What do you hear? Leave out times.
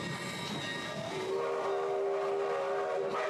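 Steam train passing close by, wheels clacking over the rail joints.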